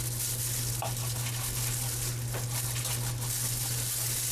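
Knife slicing raw chicken breast into chunks on a plastic cutting board, with the crinkle of disposable plastic gloves and one sharp click about half a second in. A steady low hum runs underneath.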